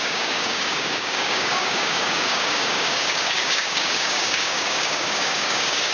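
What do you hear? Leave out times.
Steady heavy rain, a dense even patter that holds at one level throughout.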